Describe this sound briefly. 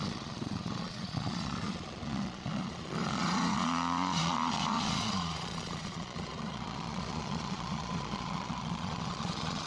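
Pre-unit Triumph twin trials motorcycle, its four-stroke parallel-twin engine running at a low, steady pull.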